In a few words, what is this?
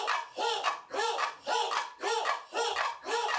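human voice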